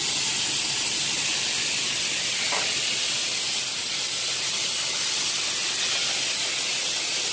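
Steady loud hiss that does not change, most of it high-pitched, with a brief faint gliding sound about two and a half seconds in.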